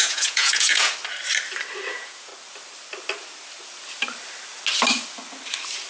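A circular knitting needle being drawn out of the stitches while the knitted fabric is handled: light clicks and rustling in the first second, a quieter stretch, then a few more clicks about five seconds in.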